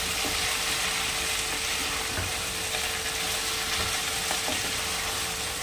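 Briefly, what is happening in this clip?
Mixed vegetables, cauliflower, potatoes and beans, sizzling in oil in a kadai while being stirred with a wooden spatula.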